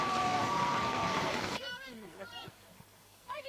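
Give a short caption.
Cheering over a goal at an outdoor football pitch: a noisy wash of voices with one long held shout.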